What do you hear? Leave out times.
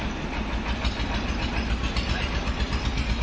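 Petrol being pumped from a fuel-dispenser nozzle into a car's tank: a steady rushing noise over a low hum, with no break in the flow.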